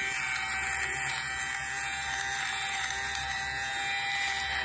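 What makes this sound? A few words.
fabric shaver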